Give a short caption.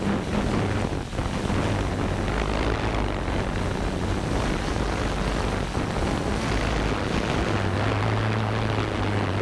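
Multirotor drone's electric motors and propellers running steadily, heard from the camera it carries, with wind noise over the microphone.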